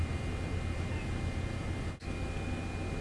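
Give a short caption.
Steady room tone: a constant low hum with faint hiss.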